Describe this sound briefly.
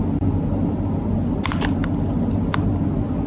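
Sharp, scattered clicks of small plastic key-fob remote buttons being pressed by thumb, as a cloning remote is held against an original remote to copy its code, over a steady low hum.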